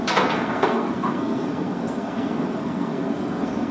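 Plastic chemical cylinders being shifted in a water-filled darkroom tray: two short scraping knocks about half a second apart near the start, then a steady background hiss.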